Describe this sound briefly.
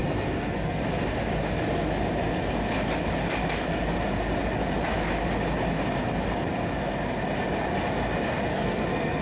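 Passenger train running on the rails through a short snow tunnel, heard from inside a coach: a steady loud rumble of wheels on track.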